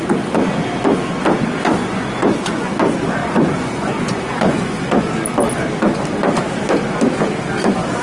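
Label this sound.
knocking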